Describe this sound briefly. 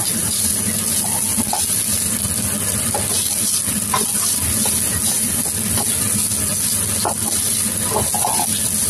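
Fried rice sizzling steadily in a pan while being stirred and tossed with a spatula, with irregular scrapes and taps of the spatula against the pan.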